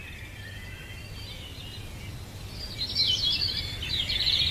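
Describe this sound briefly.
Birds chirping and singing over a faint steady background hiss.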